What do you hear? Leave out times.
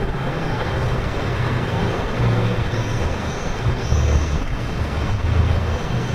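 Street traffic: a steady low rumble of car engines and tyres that swells now and then as vehicles pass.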